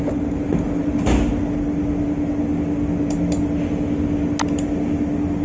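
Steady low electrical hum and hiss of the recording's background, with a single short click about four seconds in.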